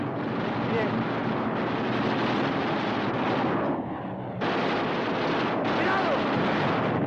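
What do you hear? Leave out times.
Aerial-battle soundtrack: aircraft engines running together with machine-gun fire, loud and continuous.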